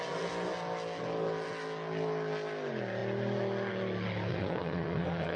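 Racing drag boat's engine running flat out at speed, a loud steady engine note that drops in pitch about two and a half seconds in.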